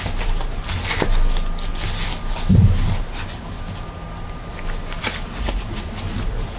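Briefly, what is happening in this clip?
A deck of tarot cards being shuffled by hand: a run of quick card slaps and flicks.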